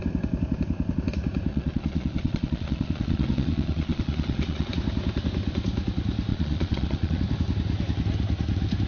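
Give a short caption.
Honda XR650 single-cylinder four-stroke dirt bike engine running as it is ridden, picked up close by a camera on its own handlebars.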